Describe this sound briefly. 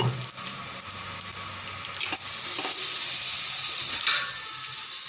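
Tempering of garlic, dried red chillies, mustard seeds, cumin, chana dal and curry leaves sizzling in hot oil as the pan is stirred.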